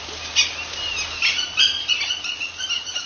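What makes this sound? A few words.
dhole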